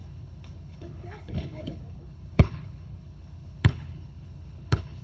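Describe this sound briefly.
Basketball bouncing on an asphalt street: five sharp bounces at uneven intervals.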